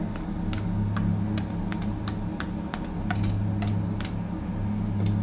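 A fork pricking soft pizza dough pressed into a steel plate: a quick, even run of sharp taps as the tines go through to the metal, with a louder clink near the end. A steady low hum runs underneath.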